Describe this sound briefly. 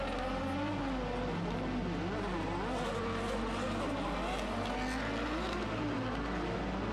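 Drift car engine revving up and down repeatedly under changing throttle, with tyres squealing.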